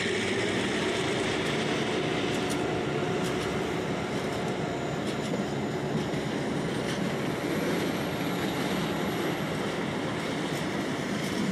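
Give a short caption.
HŽ 2062 series diesel locomotive hauling a slow freight train over a level crossing.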